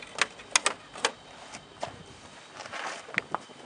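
Handling noises: several sharp clicks in the first second and a couple more a little after three seconds, with rustling in between, as a power cable is tucked away against an ATV's plastic body panels.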